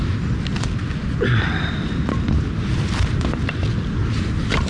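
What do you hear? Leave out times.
A handful of light, irregular wooden knocks and clunks as split firewood and a knife are handled after batoning.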